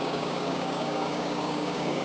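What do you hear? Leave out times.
Wood-Mizer LX55 portable band sawmill's engine running steadily.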